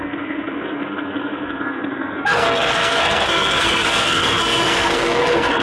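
GE U20C diesel-electric locomotive approaching at low speed, its diesel engine running with a steady hum of tones. The sound turns abruptly louder and brighter about two seconds in.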